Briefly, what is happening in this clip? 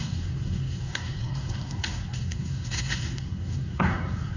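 Plastic wrapping crinkling and rustling as it is torn open by hand, with sharp snaps and clicks now and then.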